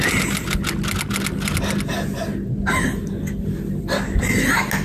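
Hard, dry pieces of uncooked spaghetti being chewed, a quick run of sharp crunchy clicks that thins out after about two seconds into scattered crunches.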